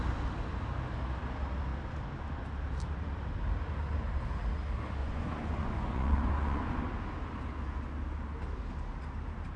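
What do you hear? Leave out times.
Road traffic: cars passing.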